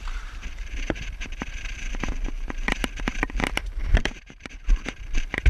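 Irregular knocks, scrapes and rustles of a person climbing out through a broken wooden window frame and stepping onto rubble and gravel, with a steady low wind rumble on the microphone.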